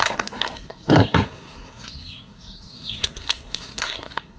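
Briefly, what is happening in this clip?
Hand tools and small metal parts clicking, knocking and clattering at irregular intervals as a sewing machine's motor is taken apart.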